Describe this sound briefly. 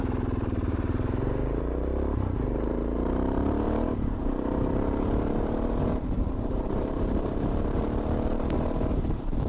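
Suzuki DR650 single-cylinder four-stroke engine under way.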